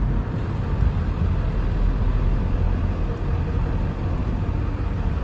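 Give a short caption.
Street traffic: a steady rumble of cars driving by.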